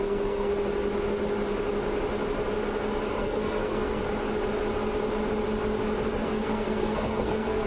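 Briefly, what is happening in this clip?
Seibu 2000 series electric train running: steady motor and gear hum over rumbling running noise, its pitch rising slowly as the train gathers speed.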